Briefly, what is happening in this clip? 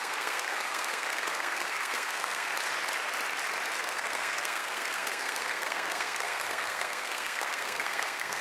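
Audience applauding, a steady, unbroken round of clapping that holds at one level throughout.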